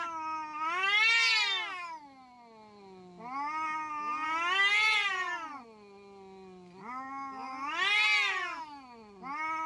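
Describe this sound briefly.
Two domestic cats in a face-off, yowling at each other: long, wavering caterwauls that swell up in pitch to loud wails and sink back to a low moan, over and over with only short breaks. This is the threat yowling of an aggressive standoff that comes before a cat fight.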